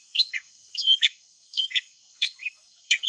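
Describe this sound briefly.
Long-tailed shrike (cendet) calling.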